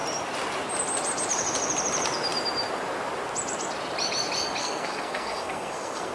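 Small songbirds singing in short, high trilled phrases, one of them stepping down in pitch in two or three stages, over a steady background hiss.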